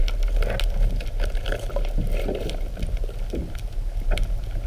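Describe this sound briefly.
Muffled underwater sound heard through a submerged camera housing: a steady low hum under a soft wash of moving water.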